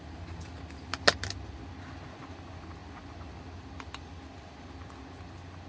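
Light clicks and taps of a palette knife being handled over a wet acrylic canvas: a sharp double click about a second in and a few faint ticks a little later, over a low steady hum.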